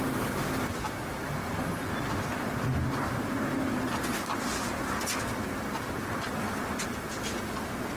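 Steady low background rumble, with a few faint, soft clicks and rustles from hands handling cotton shirt fabric and straight pins.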